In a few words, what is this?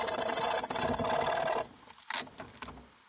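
power tool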